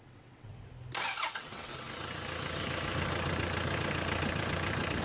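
Mitsubishi 4D56 four-cylinder diesel engine starting about a second in and settling into a steady idle, catching quickly now that the air has been bled from its fuel system.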